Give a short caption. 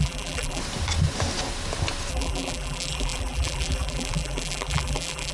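Scattered light clicks and taps of a screwdriver and fingers working the hold-downs of a Ford marine distributor cap among the spark plug wires, as the cap is taken off.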